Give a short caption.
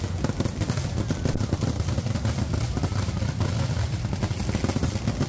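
Kerala temple fireworks.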